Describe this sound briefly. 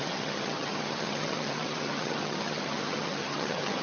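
Waterfall in flood: a heavy, muddy torrent pouring down a rock face and rushing over boulders below, a steady, unbroken rush of water.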